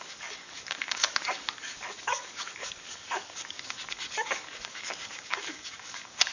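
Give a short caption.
Newborn chocolate Labrador puppies suckling at their mother: an irregular stream of short sucking smacks mixed with small squeaks and whimpers.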